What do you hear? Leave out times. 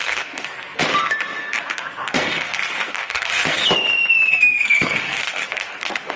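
Fireworks and firecrackers going off all around: a dense string of sharp bangs and crackling, with several falling whistles.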